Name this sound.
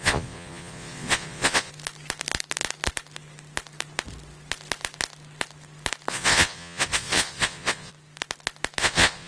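strobe firework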